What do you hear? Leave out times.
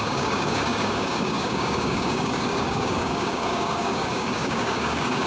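Rice combine harvester built on a John Deere 5405 tractor, its diesel engine and harvesting machinery running steadily under load while cutting paddy.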